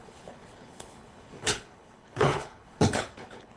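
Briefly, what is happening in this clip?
Short wordless vocal sounds from a man over room hiss.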